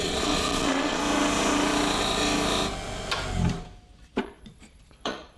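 Parting tool cutting into an olive wood blank spinning on a wood lathe: a steady scraping hiss with a faint ringing tone, which stops about two and a half seconds in as the lid parts off. A few light knocks follow as the freed lid is handled.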